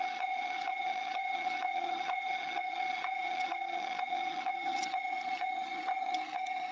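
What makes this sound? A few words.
crossing bell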